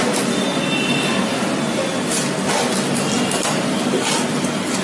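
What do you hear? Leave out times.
Clear plastic stencil being peeled off freshly painted paper and set down: faint handling noise with a handful of sharp little clicks and taps spread through.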